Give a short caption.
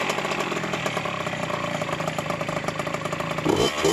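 2003 Honda CR85R's 85cc single-cylinder two-stroke engine running on its first start after a top-end rebuild, blipped again and again so each rev rises sharply and falls back to idle.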